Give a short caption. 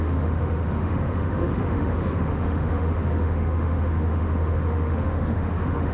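Steady cabin drone of an Airbus A319 airliner: a constant low hum of engine and airflow noise heard inside the cabin from a window seat.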